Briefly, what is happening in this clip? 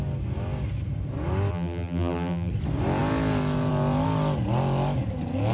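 A desert race truck's engine revving hard, its pitch climbing and dropping again and again with the throttle.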